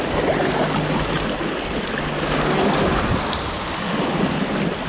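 Sea water sloshing and lapping around a kayak, with wind noise on the microphone: a steady rushing hiss.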